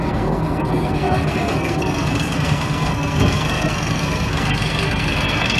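Steady low rumble and hum of a tram running along the street, heard from inside the passenger saloon.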